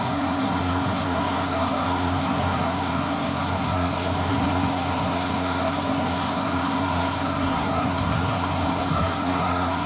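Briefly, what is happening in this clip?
Air compressor running steadily, a constant motor hum with a hiss of air above it, unchanging throughout.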